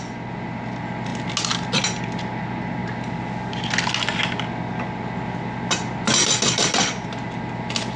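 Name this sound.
egg beating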